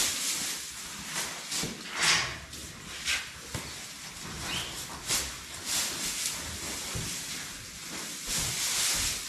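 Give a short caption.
Dry oat straw rustling and crunching as small square bales are broken open, their twine pulled off and the flakes pulled apart and tossed onto the pen floor, in irregular handfuls.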